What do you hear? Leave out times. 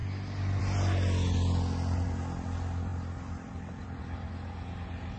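Road traffic on a two-lane highway: several vehicles pass close by one after another, each one rising and fading.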